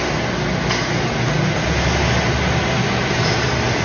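Delivery truck engine idling: a steady low rumble.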